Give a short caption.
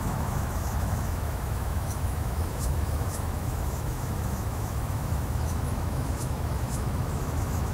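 Marsh-pond ambience: a steady low rumble underneath.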